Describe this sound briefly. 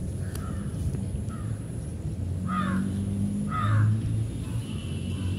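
A crow cawing.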